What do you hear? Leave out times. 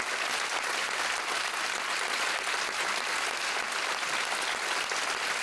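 A theatre audience applauding steadily: many hands clapping in a dense, unbroken patter.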